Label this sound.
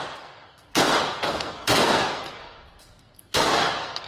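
pistol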